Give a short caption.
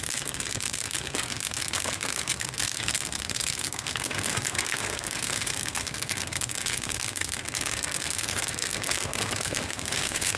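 Open wood campfire crackling steadily, a dense run of small pops and snaps over a hiss.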